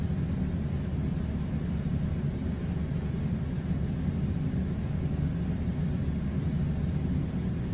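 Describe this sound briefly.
Air conditioner blowing: a loud, steady low rush of air that does not change.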